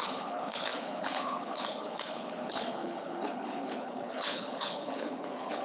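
Crunchy chewing of fried gadung (wild yam) chips: a run of crisp crackling crunches, about two a second, over a faint steady hum.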